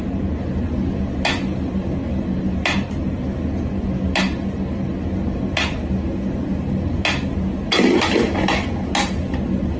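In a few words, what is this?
metronome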